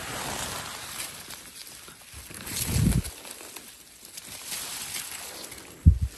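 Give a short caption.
Dry leaves, twigs and moss rustling and crackling as a gloved hand picks chanterelle mushrooms from the forest floor.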